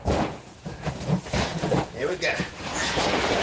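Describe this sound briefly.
Cardboard boxes being handled.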